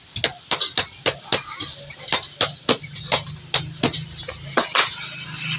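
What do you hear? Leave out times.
Hand patting jowar (sorghum) bhakri dough flat in a steel plate.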